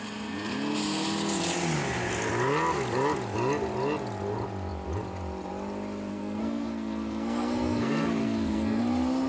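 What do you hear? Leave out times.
Turbocharged Yamaha Apex snowmobile engine revving hard on a steep snow climb.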